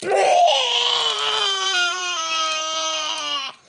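A child's voice making one long, drawn-out vomiting noise, loudest at the start, its pitch slowly falling for about three and a half seconds.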